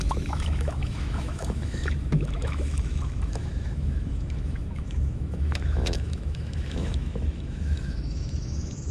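Wind rumbling on the microphone and water around a kayak, with scattered light clicks and knocks from a spinning rod and reel being handled. A faint rising whine comes near the end.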